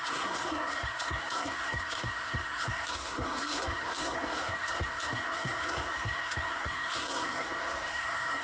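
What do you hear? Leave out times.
Hand-held immersion blender running in a bowl, emulsifying oil into an orange-juice and garlic marinade: a steady high motor whine over rapid knocking and clicking from the blade head.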